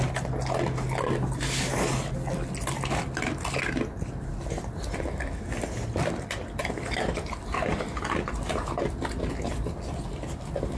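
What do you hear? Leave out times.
An animal chewing: irregular crunches and clicks over a low steady hum.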